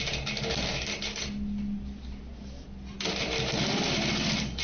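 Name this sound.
sewing machine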